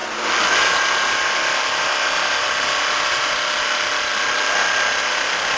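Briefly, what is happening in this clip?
ABM double-needle quilting machine sewing, its head running steadily.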